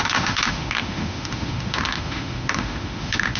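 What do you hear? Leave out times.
Aerosol can of Gorilla spray adhesive spraying in a series of hissing bursts of varying length, with short gaps between them.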